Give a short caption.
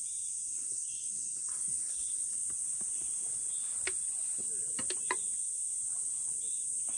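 Insects droning steadily in a high, continuous buzz.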